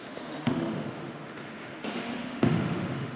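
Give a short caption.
Futsal ball being kicked and bouncing on a wooden sports-hall floor: a few sharp thuds, each echoing in the hall.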